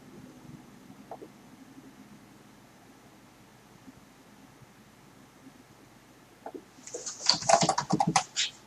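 A short burst of typing on a computer keyboard near the end: a quick run of key clicks lasting about a second and a half, after a long stretch of quiet room tone.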